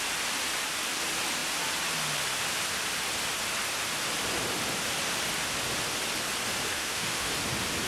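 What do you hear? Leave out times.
Heavy rain pouring down, a dense, even, unchanging hiss.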